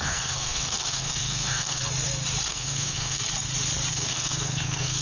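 Hand sickle slicing through dry wheat stalks near the ground: short, irregular crisp cuts and rustling of the gathered stalks, over a steady high hiss.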